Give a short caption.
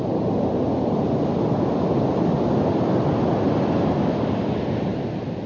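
Ocean surf breaking and washing up a sandy beach: a steady rushing wash that swells and eases in slow surges, with wind buffeting the microphone.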